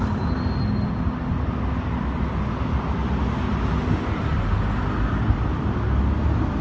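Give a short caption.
Steady road traffic noise from a busy street.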